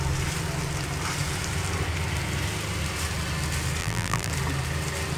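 Egg fried rice sizzling in an oiled pan as it is stirred and tossed gently with a spatula: a steady hiss with a few light taps, over a steady low hum.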